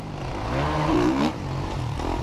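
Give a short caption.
Motocross bike engines revving hard and easing off again and again as the bikes ride the track, their pitch climbing and dropping with each gear change.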